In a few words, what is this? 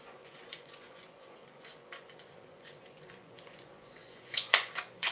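plastic packet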